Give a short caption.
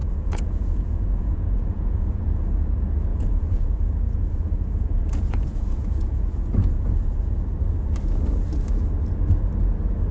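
A car driving at moderate speed along a street, heard from inside the cabin: a steady low rumble of engine and tyre noise. A few faint clicks and brief swells of hiss come and go.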